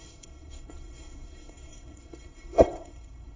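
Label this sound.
metal cookware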